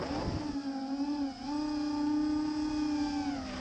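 FPV quadcopter's brushless motors and propellers whining close to the onboard camera as it flies. The pitch swoops down and back up within the first half second, holds fairly steady, then drops a little near the end.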